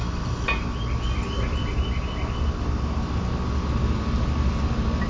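A concrete block knocks once as it is set down on the stack, followed by a short bird trill of quick repeated chirps, over a steady low background rumble.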